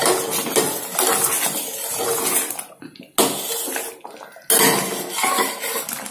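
Steel ladle stirring thick milky payasam in a stainless steel pan, scraping and clinking against the pan's sides and bottom, with a sharp clack a little past halfway.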